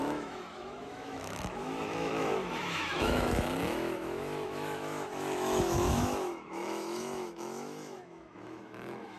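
A car doing donuts: its engine revving hard in repeated rises and falls of pitch while the rear tyres spin and squeal on the pavement, a little quieter in the second half.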